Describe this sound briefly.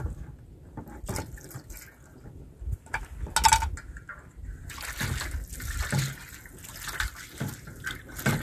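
Water splashing and trickling in short irregular bursts, with scattered knocks and clatters.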